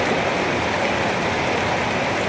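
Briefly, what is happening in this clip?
Rain falling steadily, an even hiss that keeps up without a break.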